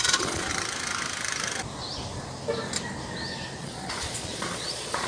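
Bicycle drivetrain running as the crank is turned by hand: a dense rattle of chain over chainrings and rear cogs with fast ticking, cutting off sharply about two seconds in. After that, quieter outdoor background with a few short bird chirps.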